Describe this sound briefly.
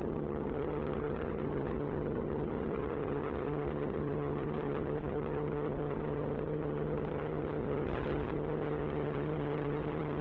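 Lambretta GP scooter's two-stroke single-cylinder engine running at a steady cruise, its note holding nearly level, over a constant rush of road and wind noise.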